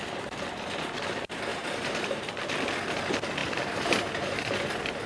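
Loaded metal shopping trolley rattling as it is pushed along a street, its wheels and wire basket giving a run of small irregular clicks.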